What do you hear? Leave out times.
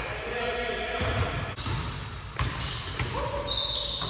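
Basketball bouncing on a court: several dull thumps at uneven intervals, with voices in the background.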